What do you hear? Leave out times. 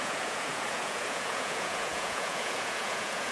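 Shallow mountain stream flowing over rocks.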